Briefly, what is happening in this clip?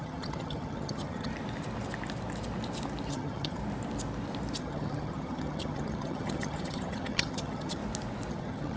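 Domestic cat licking paste from a squeeze-tube treat: many small, quick, wet tongue clicks and smacks.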